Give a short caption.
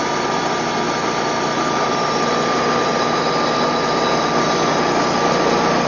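Wood-Mizer portable bandsaw mill running and cutting through a black walnut log.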